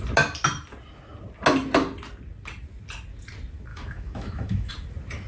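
Metal spoons and chopsticks clinking and scraping against ceramic bowls during a meal, a scatter of short sharp knocks with a few soft eating sounds between them.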